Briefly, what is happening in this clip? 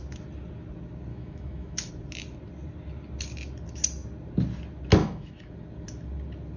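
BBs being pushed into a WE HK416C gas blowback magazine with a pen-style speed loader tube: scattered small clicks.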